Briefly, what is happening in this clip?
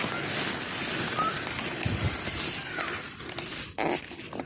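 Okra plants rustling as a hand grips and pulls their stalks and leaves.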